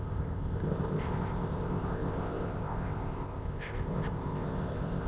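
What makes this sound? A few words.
motorcycle engine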